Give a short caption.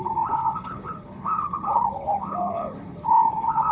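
Zebra doves (perkutut) calling back and forth: repeated bursts of rapid staccato cooing notes, some phrases overlapping.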